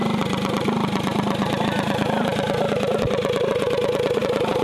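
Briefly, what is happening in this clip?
Small mini bike engine running and being revved, its pitch rising and falling.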